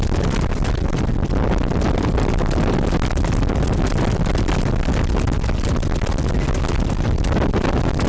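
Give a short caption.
Loud, steady rumble of a bicycle trailer rolling over pavement, with wind buffeting the microphone and many small rattles and clicks from the trailer frame.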